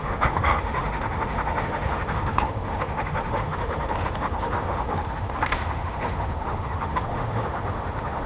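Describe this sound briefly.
Dogs panting steadily at close range.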